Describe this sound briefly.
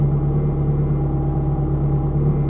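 Steady, even hum inside a car idling at a standstill in traffic, a constant drone with no revving or sudden sounds.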